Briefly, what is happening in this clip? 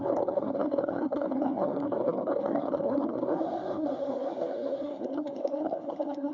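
Underwater sound picked up by the camera at depth.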